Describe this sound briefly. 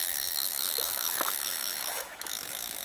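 Fly reel's click-pawl ratchet buzzing steadily as line runs off the spool: a hooked salmon taking line.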